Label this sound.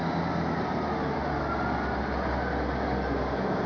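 diesel train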